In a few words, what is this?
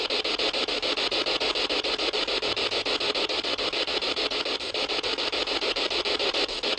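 static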